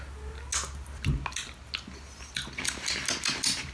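A string of light, irregular clicks and taps close to the microphone, with one dull knock about a second in, as things are handled on a tabletop.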